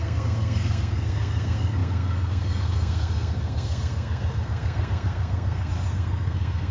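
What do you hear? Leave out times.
Freight diesel locomotives passing at close range, their engines running with a loud, deep, pulsing drone.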